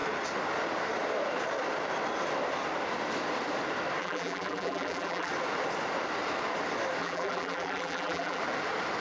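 Running noise heard inside a Keikyu New 1000 series electric motor car at speed: a steady rumble of wheels on rail, with a few faint clicks from the track.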